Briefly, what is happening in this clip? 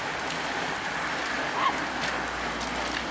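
A bunch of road-racing bicycles riding past close by.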